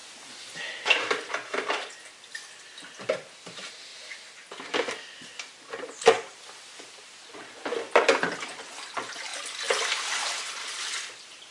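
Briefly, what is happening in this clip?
Petrol sloshing, splashing and dripping as a cast-iron lathe gearbox is handled and lifted in a plastic tub of petrol, in irregular bursts with a few sharp knocks.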